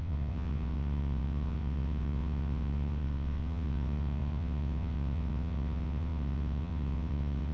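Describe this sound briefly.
2022 Harley-Davidson Low Rider S's Milwaukee-Eight 117 V-twin running under way.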